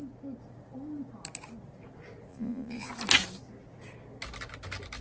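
Hands working at a reception desk: scattered small clicks, a louder brief rustle about three seconds in, and a quick run of taps near the end, typical of typing. Faint voices murmur underneath.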